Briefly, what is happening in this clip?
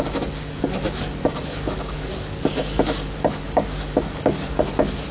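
Wooden graphite pencil scratching on paper in many short, quick strokes, with a few longer strokes now and then, as freehand construction lines are sketched.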